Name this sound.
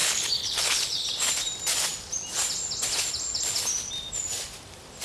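footsteps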